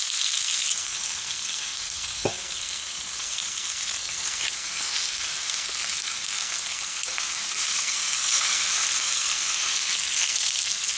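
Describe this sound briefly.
Chicken drumsticks sizzling on a hot iron pan, a dense steady hiss.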